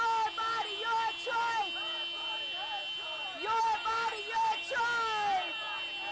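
Car horn held in one long continuous blast, starting just after the beginning and cutting off near the end, over a crowd shouting.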